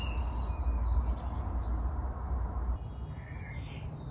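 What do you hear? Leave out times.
Garden ambience.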